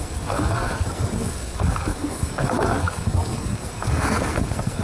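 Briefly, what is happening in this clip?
Small boat moving on water.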